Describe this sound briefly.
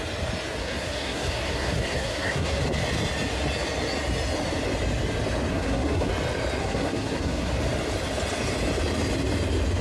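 Double-stack intermodal container train rolling past, with a steady rumble and clatter of wheels on rail and a thin wheel squeal at times.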